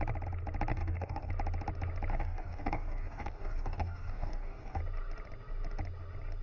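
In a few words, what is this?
engine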